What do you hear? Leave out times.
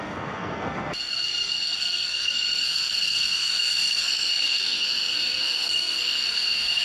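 F-15 jet engines.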